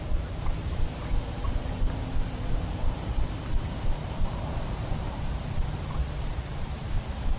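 Steady run of low thumps, about three a second, with faint insect chirping behind.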